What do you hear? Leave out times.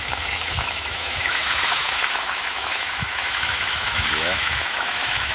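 Whole mutton snapper frying in hot oil in a black pot over an open fire: a steady sizzle with scattered crackles and pops.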